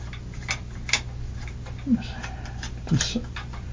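Scattered small clicks and taps from a K&M 238 metal mic holder clamp being handled and fitted onto a mic stand pole, over a faint steady low hum.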